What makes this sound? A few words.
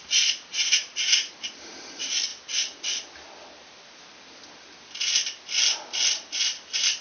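straight razor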